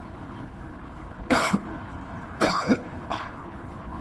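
A man coughing three times, the second cough the longest and loudest.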